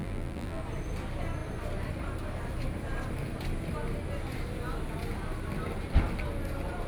At the station, at the exit, Tourists, Traffic Sound